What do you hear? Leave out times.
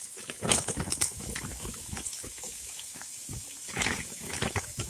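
Oil sizzling in a pan as frosted frozen spinach drops onto frying onions, green onions and pepper.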